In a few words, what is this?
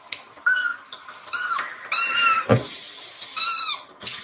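kitten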